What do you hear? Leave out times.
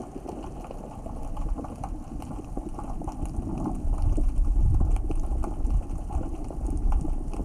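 Underwater, small rocks rolling across the sea floor in the current and tide.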